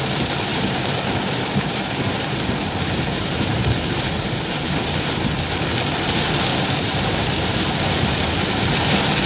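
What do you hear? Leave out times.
Very heavy rain falling on a car's roof and windshield, heard from inside the cabin, as a steady wash of noise over the low hum of the car moving along a flooded road.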